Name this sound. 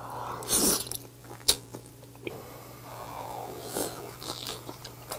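chewing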